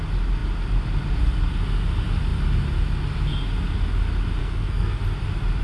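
A steady low rumble, with a wooden spatula stirring a thick rice-flour batter in a steel bowl.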